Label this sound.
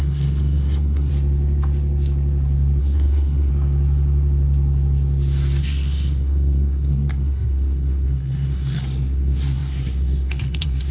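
hand tools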